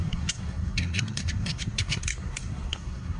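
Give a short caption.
A screwdriver backing small screws out of an e-bike frame's controller faceplate: many light, irregular clicks and scrapes over a low rumble.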